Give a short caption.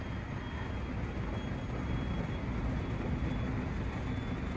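JR West 223 series 2000 subseries electric train running at speed, heard from the driver's cab: a steady rumble of wheels on rail with a low motor hum and a faint high whine slowly rising in pitch.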